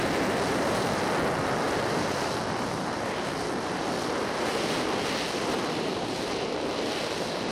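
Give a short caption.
Copenhagen Suborbitals' TM65 liquid-propellant rocket engine, burning alcohol with liquid oxygen, igniting on a static test stand.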